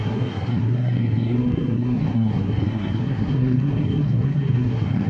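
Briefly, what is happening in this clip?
Motorcycle engine running in slow stop-and-go traffic, its pitch rising and falling with the throttle.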